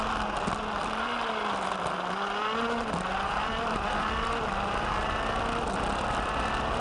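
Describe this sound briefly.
Racing go-kart engine heard from on board, running hard at high revs.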